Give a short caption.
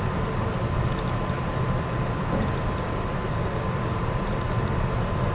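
Computer mouse clicking: four small groups of two or three sharp clicks, double-clicks while picking a file to open, over a steady hiss with a faint steady tone.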